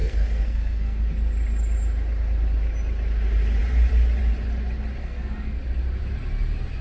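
Low rumble of a car's engine and tyres heard from inside the cabin while it is driven slowly, easing off slightly a little past halfway.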